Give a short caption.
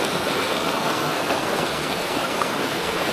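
Mountain stream rushing over rocks: a steady, even water noise.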